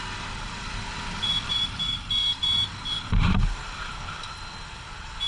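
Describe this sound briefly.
Bajaj Pulsar 220 motorcycle running as it rides off into road traffic, with a steady low engine hum.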